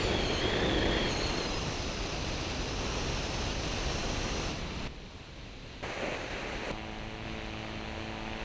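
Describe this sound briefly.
Aircraft engine heard on board.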